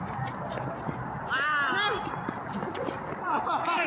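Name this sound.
tennis ball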